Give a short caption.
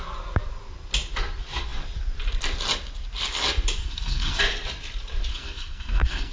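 Irregular clinking, clicking and rustling of tools and metal parts being handled.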